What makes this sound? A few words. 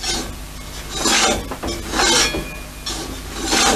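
hand handling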